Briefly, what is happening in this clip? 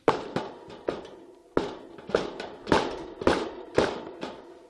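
A few sharp separate clicks.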